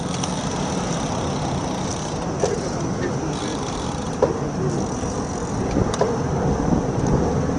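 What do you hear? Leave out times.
Riding noise from a bicycle-mounted camera: a steady rumble of tyres on asphalt and wind, with scattered small rattles and clicks from the bike.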